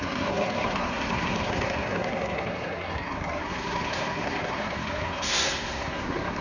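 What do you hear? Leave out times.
2019 New Flyer XD35 bus's Cummins L9 diesel running at the curb.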